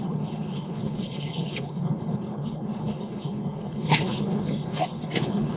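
Steady low road and engine noise heard inside the cabin of a moving car, with a few light clicks and scratches, the loudest about four seconds in.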